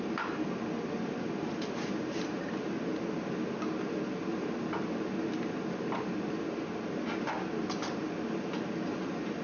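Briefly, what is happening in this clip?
Scattered sharp metal clinks and taps, about nine in all, as a road draft tube is worked loose and pulled off an engine by hand and with tools, over a steady loud background hum.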